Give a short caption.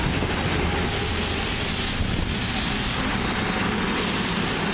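Steady rumble of an NJ Transit passenger train's coaches rolling along the track.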